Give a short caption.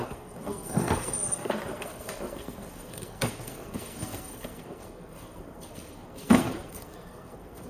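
Hands rummaging in a cardboard box: flaps and contents rustling.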